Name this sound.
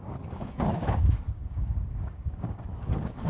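RC glider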